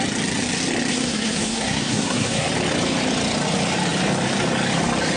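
ATV (quad bike) engines idling and running steadily, a rough low drone that holds at an even level.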